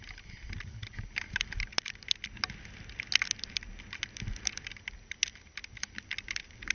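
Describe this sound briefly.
Camera handling noise: irregular sharp clicks and rattles over a low rumble as the camera is jostled while moving fast over snow.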